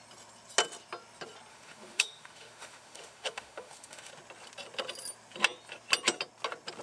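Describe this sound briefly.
Ratchet wrench clicking in irregular bursts, with clinks and knocks of metal, as bolts are turned to mount a tractor seat.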